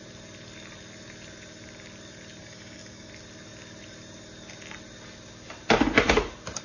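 Boiling water poured from an electric kettle onto hard stockfish fillets in a ceramic bowl, a faint steady pour. About five and a half seconds in comes a short loud clatter of knocks and clinks, with one more knock near the end.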